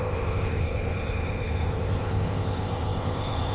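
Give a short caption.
Power panoramic roof of a 2020 Toyota Camry XSE opening.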